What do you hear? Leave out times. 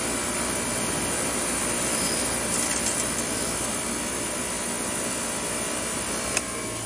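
Bench grinder running steadily while a steel gearbox bolt is held against the spinning wheel, grinding the dirt off its threads.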